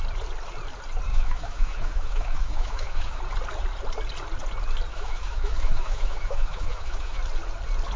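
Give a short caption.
Brooks River water rushing steadily over rocks, a continuous rush with a deep low rumble.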